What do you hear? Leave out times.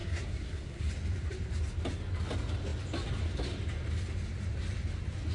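Freight train cars rolling steadily past. The steel wheels click over the rail joints again and again over a low, continuous rumble.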